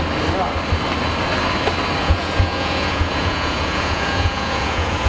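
Steady running noise of CNC workshop machinery, a continuous mechanical hum and hiss, with a few short low knocks.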